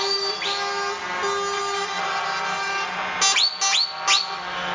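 Truck air horns honking in repeated short blasts over the steady drone of passing truck engines, with three louder blasts near the end.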